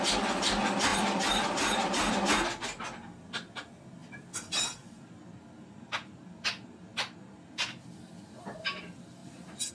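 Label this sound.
power hammer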